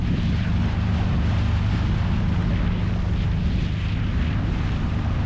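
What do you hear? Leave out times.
A 1957 Cadillac boat under way: its engine drones steadily beneath heavy wind buffeting on the microphone and the rush of water along the hull.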